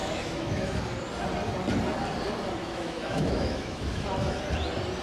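Electric 1/10-scale RC stock buggies racing on an indoor track: high motor whines rise and fall as the cars accelerate and brake, with two sharp knocks about one and a half and three seconds in. The hall is reverberant.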